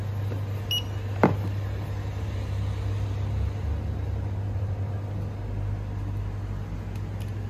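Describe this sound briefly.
Steady low hum of a shop interior.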